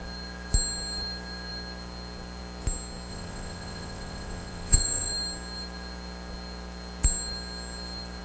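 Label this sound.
bell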